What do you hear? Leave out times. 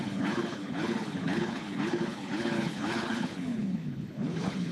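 A procession of motorcycles riding slowly past one after another. Their engines rev up and drop back again and again over the steady running of many engines at low revs.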